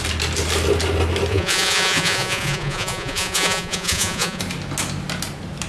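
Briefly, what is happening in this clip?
Nib pen scratching over thin paper in quick clusters of strokes, with the paper rustling and crinkling as it is lifted and handled.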